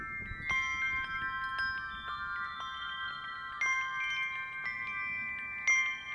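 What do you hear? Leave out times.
Handbell duet: brass handbells rung two to a hand, their struck notes sounding several at once and ringing on, overlapping from one strike to the next.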